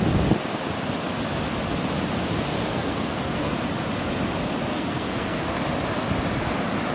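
Ocean surf breaking on rocks below a sea cliff, a steady wash of waves, with a few gusts of wind on the microphone in the first half-second.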